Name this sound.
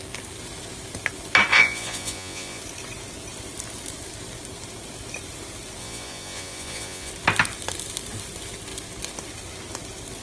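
frying pan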